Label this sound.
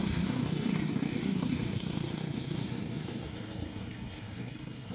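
vehicle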